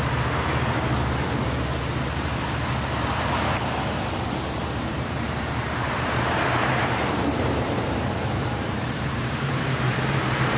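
Cars swishing past on a road every few seconds, over a steady low diesel drone from a Coaster commuter train's locomotive rolling by.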